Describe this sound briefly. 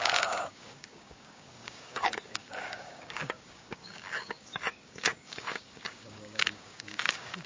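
Gloved hands handling a foil-wrapped insulated bottle and a cooking pot: irregular crinkling of the foil sleeve and rustling of jacket fabric, with scattered clicks and knocks.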